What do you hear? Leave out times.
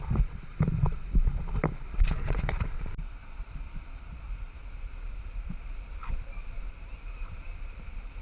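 A creek running over rocks, heard as a steady rush.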